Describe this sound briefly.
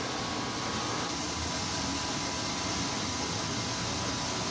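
Fan test rig running steadily, its motor-driven fan blowing air out through the discharge duct: an even rush of air with a faint, steady high whine.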